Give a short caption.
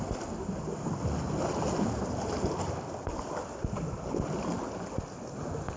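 Inflatable raft being paddled through calm water: paddles splashing.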